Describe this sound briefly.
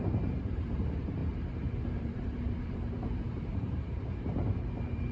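Hankyu 7300 series electric train running at speed, heard from inside the passenger car: a steady rumble of wheels on rail.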